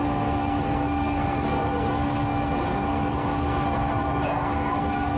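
Steady aircraft cabin drone: a low rumble from the engines and airflow with a constant hum of several steady tones. A few brief soft voice sounds rise over it.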